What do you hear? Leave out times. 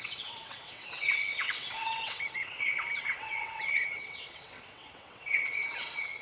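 Chorus of songbirds: many short chirps and quick whistled calls from several birds at once.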